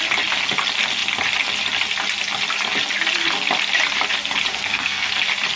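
A spoon scooping cassava-leaf and sardine stew out of a wok into a ceramic bowl: small clinks and liquid splashes over a steady hiss from the just-cooked stew in the hot wok.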